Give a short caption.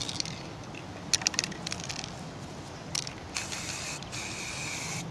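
Aerosol spray-paint can hissing in several short and longer bursts, with a few sharp clicks between them.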